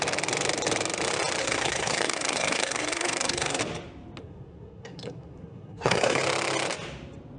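DeWalt cordless impact driver hammering in two bursts, a long one of about three and a half seconds and then a short one of about a second, turning the bolts of a coil-spring compressor to compress a motorcycle rear shock spring further.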